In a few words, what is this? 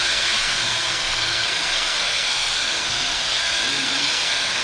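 power drill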